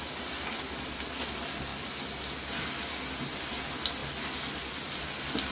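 Ridge gourd sabzi sizzling steadily in oil in a steel kadhai, with scattered small crackles. The water has cooked off and the oil is separating from the masala.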